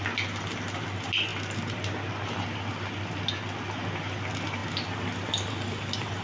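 Besan-battered kakrol (spiny gourd) fritters deep-frying in hot oil in a kadai: a steady sizzle with scattered sharp pops, over a faint low hum.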